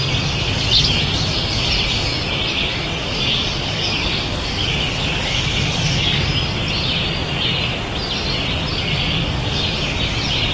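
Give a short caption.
Dawn chorus of many songbirds: dense overlapping chirps and quick trills.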